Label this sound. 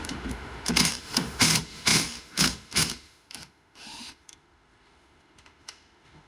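ratchet wrench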